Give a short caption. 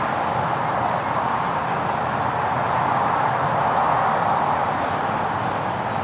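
Steady, high-pitched chorus of crickets trilling without a break over a soft outdoor hiss.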